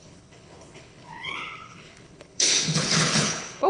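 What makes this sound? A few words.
cat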